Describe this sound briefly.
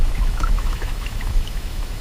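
Small knocks and taps on a fishing kayak, over a steady low rumble.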